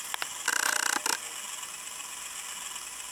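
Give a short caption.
Digitrax SDN144K1E sound decoder in an N scale Kato U30C, playing a GE U33 diesel sound file through a small speaker in the fuel tank. The diesel prime mover runs steadily under scattered mechanical ticking.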